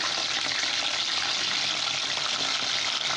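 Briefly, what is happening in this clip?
Stuffed small brinjals frying in hot oil in a kadai.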